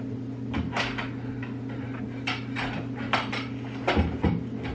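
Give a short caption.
Things being handled and shifted in a coat closet: irregular knocks, clicks and thumps, a few close together, over a steady low hum.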